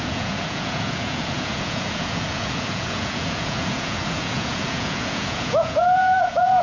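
Steady rush of small waterfalls pouring into a rock pool. About five and a half seconds in, a short hooting tone sounds over it, broken into three quick parts.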